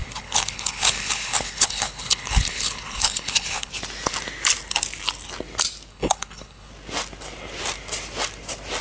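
Black sesame seeds being crunched and chewed: a rapid crackle of small sharp clicks. Near the middle the crunching thins to sparse, softer ticks.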